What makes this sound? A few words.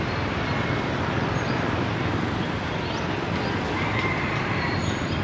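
rooster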